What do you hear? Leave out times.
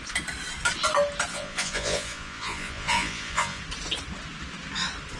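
Metal utensils and dishes clinking: an irregular run of light clicks and knocks.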